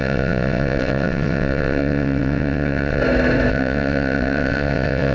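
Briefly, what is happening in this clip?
Porsche 997 GT3 Cup race car's flat-six engine heard from inside the cockpit at racing pace. The revs dip and climb through a run of corners.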